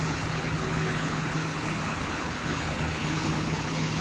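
Tracked hydraulic excavator's engine running steadily, a constant low hum over a loud, even mechanical noise.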